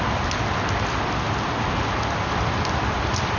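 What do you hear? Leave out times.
Steady rainfall, an even hiss of many drops.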